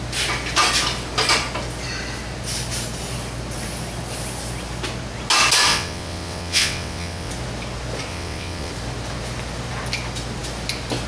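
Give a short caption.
Small metal carburetor parts and tools being handled on a workbench: a few scattered clinks and rattles.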